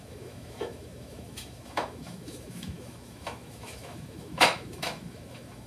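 Sharp plastic clicks and knocks from a Nerf SP-L blaster as its silencer attachment is fitted to the muzzle: six separate clicks spread out over several seconds, the loudest about four seconds in, with another close after it.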